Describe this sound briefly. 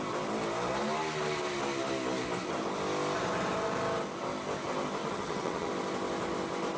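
Suzuki GT500 two-stroke twin revving up and down through its range under load on a dyno, with several rising and falling sweeps in pitch and brief drops in between. The uploader says the engine is fuelling too lean at the top end, with pilot jets that are too small.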